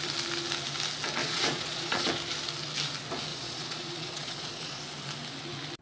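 Shredded chicken filling sizzling in a nonstick pan while a wooden spatula stirs and scrapes through it, the sizzle slowly dying down with the stove just switched off. The sound cuts off abruptly about five and a half seconds in.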